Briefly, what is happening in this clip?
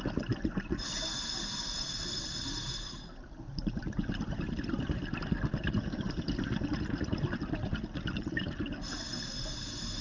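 Scuba regulator breathing underwater.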